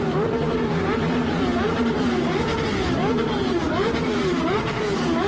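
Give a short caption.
Motorcycle engines running in a convoy.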